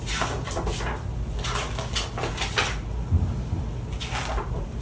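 Pages of a hardcover book being leafed through: about six short rustles of paper, over a low steady hum.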